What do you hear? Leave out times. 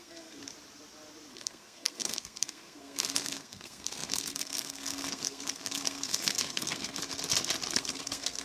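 Clear plastic model-kit bags crinkling and rustling, with the plastic runners knocking lightly, as the kit's parts are handled and unpacked. Dense crackle throughout, with a few soft bumps.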